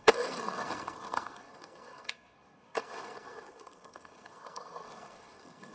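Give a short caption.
Skateboard wheels rolling over rough concrete, broken by several sharp clacks of the board's tail popping and landing.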